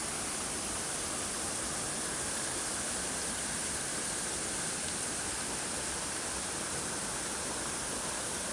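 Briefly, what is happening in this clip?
Waterfall pouring over rock: a continuous, even rush of falling water that does not change in level.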